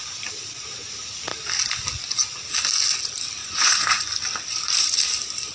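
Dry grass and twigs crackling and crunching as someone moves through them, with irregular snaps that come more often in the second half.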